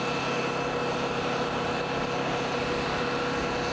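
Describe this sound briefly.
B-52H Stratofortress's TF33 turbofan jet engines running on the ground: a steady rushing noise with a high whine.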